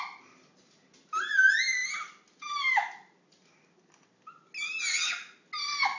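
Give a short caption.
A baby's high-pitched happy squeals: about six short shrieks, each bending up and down in pitch, with brief pauses between them.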